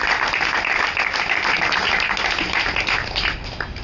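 Applause from an audience and performers, a dense patter of many hands clapping that dies away near the end.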